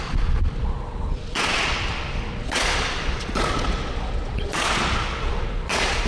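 A badminton rally: racket strikes on the shuttlecock, five sharp hits spaced about one to two seconds apart, each ringing briefly in a large hall, with a few faint low thuds early on.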